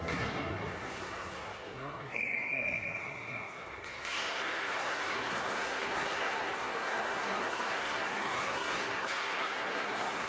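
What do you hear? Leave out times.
Ice hockey play: a thud of stick or puck against the boards.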